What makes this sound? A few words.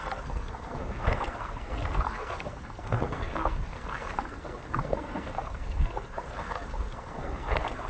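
kayak paddle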